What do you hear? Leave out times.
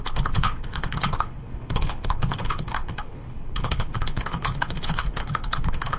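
Typing on a Das Keyboard Model S (Das Keyboard 3) with tactile, non-clicky Cherry MX Brown switches and stock ABS keycaps: a fast, continuous clatter of keystrokes with a few short pauses.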